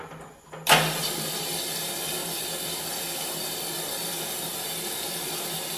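The Kaldi Mini roaster's small drum motor starts with a low steady hum. About a second in, the Iwatani 35FW butane stove lights with a sharp ignition snap and settles into a steady gas-flame hiss under the drum.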